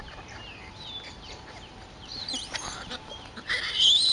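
Silvered leaf monkeys screaming as they fight: a short shrill call about two and a half seconds in, then a loud, high, drawn-out scream near the end.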